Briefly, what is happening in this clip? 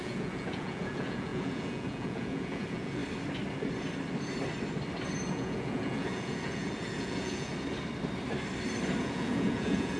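Lake State Railway freight cars rolling past, a steady rumble of steel wheels on rail with faint high wheel squeal.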